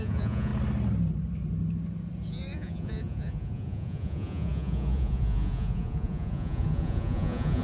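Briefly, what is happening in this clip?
Gen V L83 5.3-litre V8 in a 1972 Mazda RX-2, heard from inside the cabin, pulling hard down a drag strip at full throttle.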